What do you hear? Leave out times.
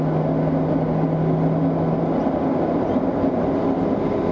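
Cabin noise inside a Boeing 737-800 taxiing: the engines run at low taxi thrust under a steady rumble.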